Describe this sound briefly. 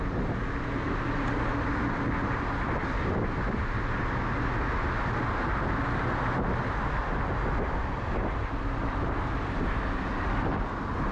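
Steady rush of wind and road noise on a body-mounted action camera's microphone while riding an electric bike through city traffic.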